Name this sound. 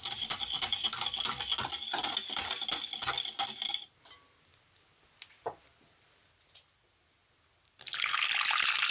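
whisk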